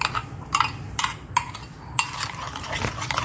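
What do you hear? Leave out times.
A metal spoon stirring curd and spice powders in a glass bowl, with irregular clinks and taps of the spoon against the glass.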